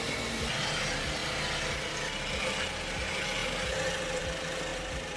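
A 2009 GMC Sierra 1500's 5.3-litre V8 idling steadily, heard from under the truck near the starter and bellhousing. There is no twang from the starter gear against the flex plate: the rebuilt starter has fixed the noise.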